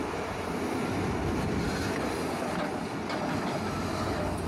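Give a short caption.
Xcentric XR80 impact ripper on a Terex RH30F excavator hammering into rock with a steady, rattling clatter over the running diesel engine, punctuated by several sharp knocks as the rock gives.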